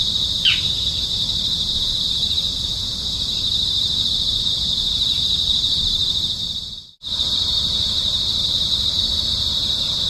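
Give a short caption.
Steady high-pitched drone of an insect chorus.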